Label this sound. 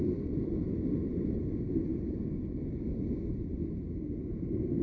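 wind and surf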